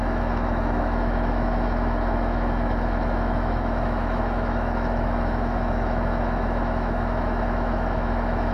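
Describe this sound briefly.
Central air conditioner's outdoor condenser unit running: a steady hum of the compressor and condenser fan, with a low tone and a higher tone held evenly throughout.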